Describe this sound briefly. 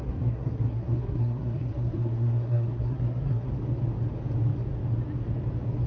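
A steady low mechanical hum, even and unbroken, over a faint background of outdoor noise.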